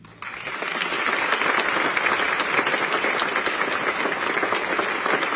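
Theatre audience applauding: after the last of the orchestra's final chord dies away, clapping breaks out suddenly about half a second in and swells within a second into dense, steady applause.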